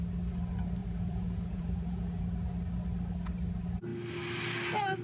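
A steady low hum of room background noise for about four seconds. Then the sound cuts abruptly to sped-up audio: a brief hiss, then fast, high-pitched chattering speech.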